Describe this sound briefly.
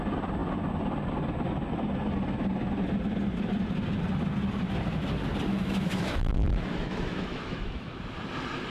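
Three-cylinder DR class 03.10 Pacific steam locomotive 03 1010 approaching at speed with a train.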